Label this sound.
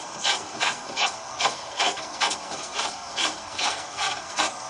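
threaded bolt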